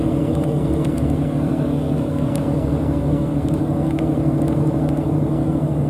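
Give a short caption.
An engine hums steadily out of view.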